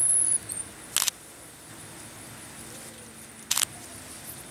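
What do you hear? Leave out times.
Marmosets giving bouts of rapid, very high-pitched chirping calls, with several sharp clicks in between.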